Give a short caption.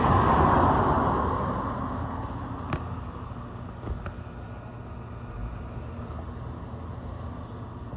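Ceiling fans running with a steady low motor hum.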